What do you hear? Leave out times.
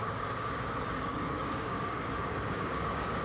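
High Speed Train's Class 43 diesel power car working as the train pulls away from a standstill.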